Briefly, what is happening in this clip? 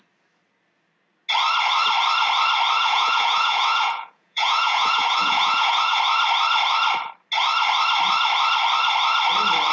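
Hikvision DS-2CD2421G0-I cube camera's built-in alarm siren going off, its PIR motion alarm triggered.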